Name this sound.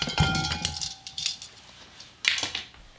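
spoon and bowl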